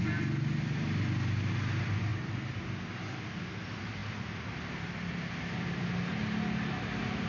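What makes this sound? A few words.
background rumble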